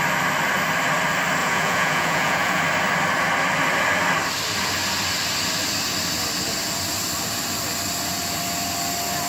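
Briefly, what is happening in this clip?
Airbus H135 helicopter's twin Pratt & Whitney PW206B3 turboshaft engines running on the ground before take-off.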